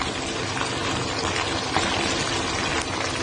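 Sardines shallow-frying in hot oil: a steady sizzle and bubbling. A few light clicks come from the metal tongs as the fish are turned.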